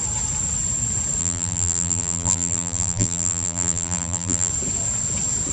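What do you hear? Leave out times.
Insects trilling as one steady, unbroken high-pitched drone, over a constant low rumble.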